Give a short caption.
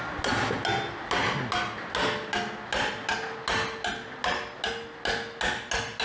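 Ball-peen hammer blows on a steel plate clamped in a bench vise, bending its edge over.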